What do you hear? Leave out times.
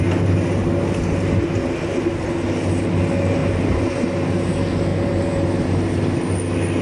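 Diesel engines of tracked demolition excavators running at a steady pitch, a continuous low drone with overtones.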